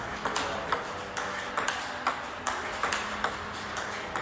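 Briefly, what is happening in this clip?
Table tennis rally.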